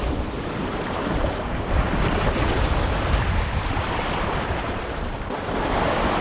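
Sea waves washing against the shore, with wind rumbling on the microphone; the wash swells and eases.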